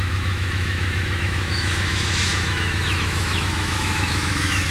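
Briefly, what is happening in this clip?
Approaching diesel freight train led by GE C30-7 locomotives: a steady low engine drone that grows louder as it nears.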